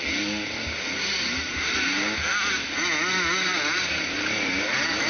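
Motocross dirt bike engines revving, their pitch rising and falling over and over, more than one engine at once.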